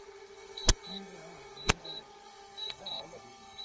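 Steady hum of a DJI Mavic drone's propellers as it comes down to land. Short high beeps and a sharp click sound about once a second over the hum.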